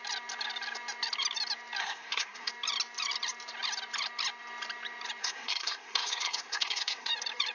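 A man's talking played fast-forward, turned into rapid, high, squeaky chatter over a steady hum.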